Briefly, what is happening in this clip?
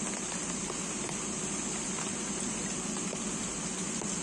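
Steady high-pitched insect buzz, with about ten irregular light sharp ticks scattered through it.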